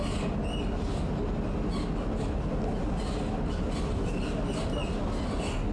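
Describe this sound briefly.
Inside a running Brussels PCC-type tram (car 7819): a steady rumble of motors and wheels on the rails, with irregular clacks over the track.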